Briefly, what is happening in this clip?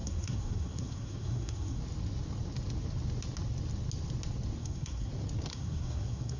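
Wood fire burning in a fireplace: a steady low rumble with many sharp crackles and pops spitting out at irregular moments.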